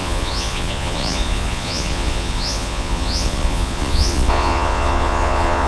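A bird giving a short, thin, high rising call over and over, about six times a little under a second apart, over a steady hiss of field noise. Just past four seconds the calls stop and a louder, even rushing noise takes over.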